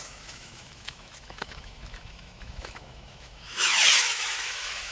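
Butterflies Rocket bottle-rocket firework: its fuse fizzes faintly for about four seconds, then the rocket takes off with a loud rushing hiss that fades over a second or two.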